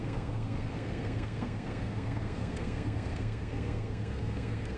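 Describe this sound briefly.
Old Nissan Patrol 4x4 driving through snow, heard from inside the cab: a steady low engine drone with scattered knocks and rattles from the body over the rough track.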